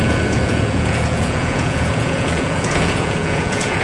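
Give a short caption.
Steady engine and road noise heard inside a TransJakarta city bus cabin while it drives.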